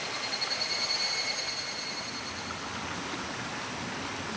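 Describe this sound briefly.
Shallow mountain stream running steadily over rocks and gravel.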